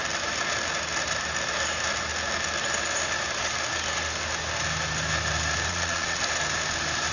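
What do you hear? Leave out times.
Steady outdoor ambience.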